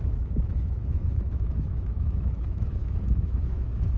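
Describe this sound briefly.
Steady low rumble of a vehicle driving over rough ground.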